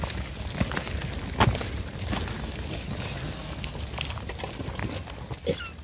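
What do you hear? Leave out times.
Mixed flock of long-haired goats and sheep on the move, with an occasional short bleat and many scattered short clicks.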